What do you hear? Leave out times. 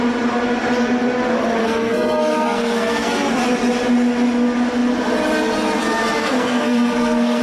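IndyCar 2.2-litre twin-turbo V6 engines racing on a road course: a steady, loud drone of several cars at once, with overlapping engine notes rising and falling as the cars accelerate and slow through the corners.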